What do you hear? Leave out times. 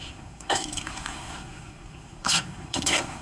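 A spatula scraping and knocking against a wok as stir-fried noodles and cabbage are tossed, a handful of sharp scrapes spread over the time, above a faint steady hiss of the frying.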